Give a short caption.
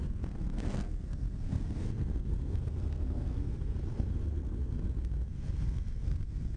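Loud wind buffeting the camera's microphone during a tandem parachute descent.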